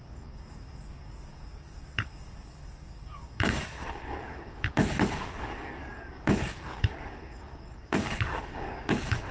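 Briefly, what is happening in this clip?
Fireworks display: aerial shells bursting in a fast run of sharp bangs, each trailing off briefly.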